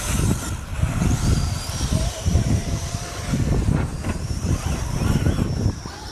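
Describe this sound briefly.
Brushless electric RC cars' motors whining, rising and falling in pitch as they accelerate and slow on the sand, with wind buffeting the microphone.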